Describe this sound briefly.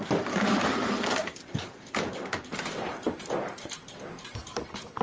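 Small tools and a marker being picked up and handled on a wooden workbench: scattered clicks, taps and light clatter.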